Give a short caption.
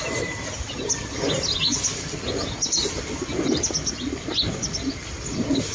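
Dairy cows munching and pulling at hay and straw, with irregular crunching and rustling strokes, some loud and close. Small birds chirp repeatedly throughout.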